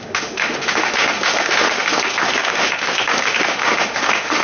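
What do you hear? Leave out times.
Audience applauding.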